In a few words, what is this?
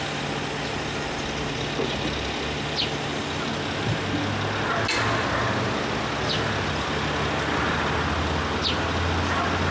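timber truck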